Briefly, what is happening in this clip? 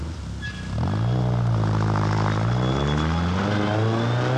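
A motor engine revving.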